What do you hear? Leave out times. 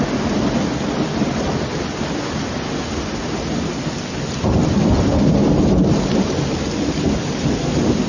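Heavy rain falling steadily with rolling thunder.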